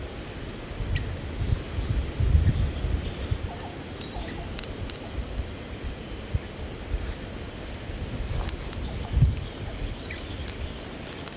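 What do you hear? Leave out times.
Insects droning steadily at a high pitch, with a few light clicks.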